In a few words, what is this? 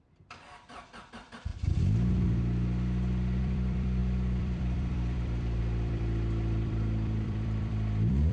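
car engine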